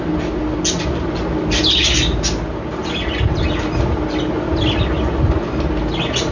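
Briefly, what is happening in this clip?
Small caged pet parrots chirping and squawking in short, sharp calls scattered throughout.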